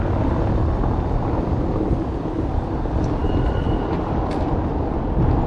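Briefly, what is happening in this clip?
Steady rumbling outdoor city street noise.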